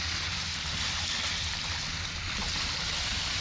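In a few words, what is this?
river waves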